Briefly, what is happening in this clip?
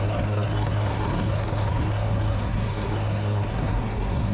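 Military helicopter in flight heard from inside the cabin with the side door open: a loud, steady low rotor and engine hum with a thin, steady high turbine whine above it.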